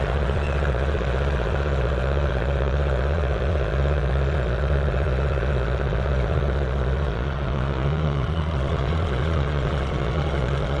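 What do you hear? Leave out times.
Massey Ferguson 35 tractor's engine running steadily under load while pulling a plough through soil.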